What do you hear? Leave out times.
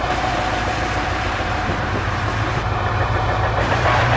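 Heavy diesel trucks running as they pass slowly in convoy, a steady low engine drone throughout.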